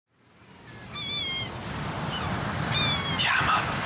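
Opening of a mix intro fading in from silence: a low rumble with a few short, high, thin gliding calls, and a louder rasping burst shortly before the end.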